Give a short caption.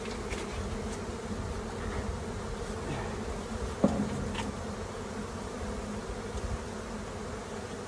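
Many honeybees buzzing around an opened hive, a steady dense hum, with a few short sharp knocks.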